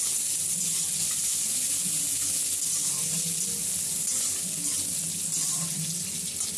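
Sliced onions sizzling in hot mustard oil in an aluminium kadai as they are stirred with a metal spatula. A few sharp clicks in the second half are the spatula knocking and scraping against the pan.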